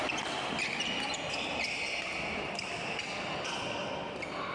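Badminton rally: sharp racket strikes on the shuttlecock every second or so, with shoes squeaking briefly on the court floor.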